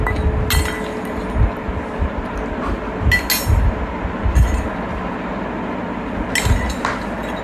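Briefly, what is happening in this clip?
A steel spoon clinking and scraping against a small stainless steel bowl in scattered short strokes, some ringing briefly.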